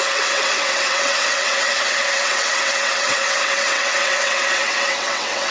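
Handheld hair dryer running on a steady blow: a constant rush of air with a steady whine, dipping slightly in level near the end.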